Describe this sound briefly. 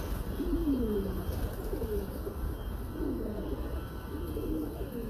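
Several caged domestic pigeons cooing, their low coos overlapping one another.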